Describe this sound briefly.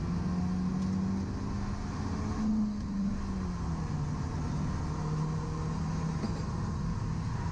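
Stock BMW E36 Compact's engine heard from inside the cabin on a track lap. The revs climb and fall through the corners.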